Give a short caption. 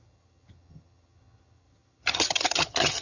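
A Breyer Horse Crazy Surprise blind-bag pouch being torn open and crinkled by hand.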